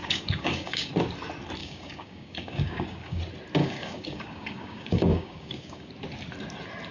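Eating by hand: quiet chewing and mouth smacks, with fingers squishing rice and fish curry on a plate, and a louder thump a little past four and a half seconds in.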